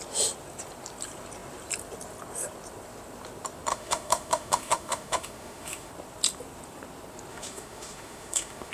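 A person chewing and biting food close to the microphone, with scattered crunchy clicks and a quick run of crunches, about six a second, about three and a half seconds in.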